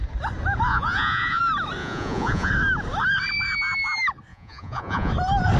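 Riders screaming as a slingshot ride launches: a run of short, high shrieks, then one long high scream that breaks off a little past four seconds, followed by more shrieks, over the rumble of wind rushing past the microphone.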